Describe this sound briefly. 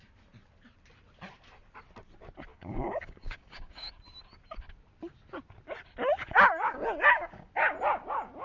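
Golden retriever puppy giving short faint yips.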